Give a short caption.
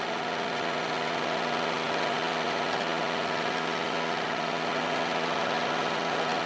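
Small electric gear motors of a miniature DIY model tractor running steadily: an even, unbroken mechanical whir.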